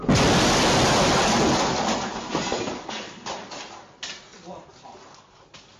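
A car crashing through an office wall: a sudden, very loud crash about a third of a second in that stays distorted for over a second. Then a clatter of falling debris and scattered knocks as it dies away.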